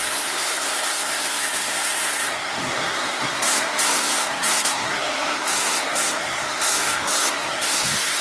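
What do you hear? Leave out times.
Air-fed paint spray gun hissing in short stop-start bursts as the trigger is pulled and released, laying the last coat of clear.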